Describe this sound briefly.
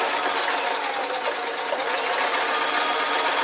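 Singer electric sewing machine running steadily as it stitches a seam through linen fabric.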